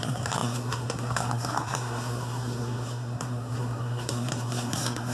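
Clear plastic bags crinkling as they are handled, with scattered light clicks, over a steady low hum.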